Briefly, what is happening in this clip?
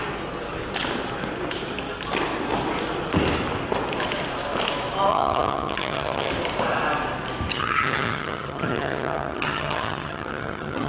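Shuttlecock kicked back and forth in a rally: sharp short taps and thuds of feet striking the shuttlecock and landing on the court floor, echoing in a large sports hall, over background voices.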